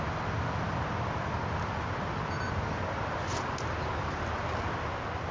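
Steady outdoor background rumble and hiss, with two brief faint clicks about three seconds in.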